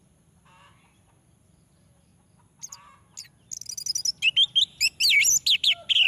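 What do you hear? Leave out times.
Male orange-headed thrush singing: four bursts of quick, varied, whistled phrases with pauses between them.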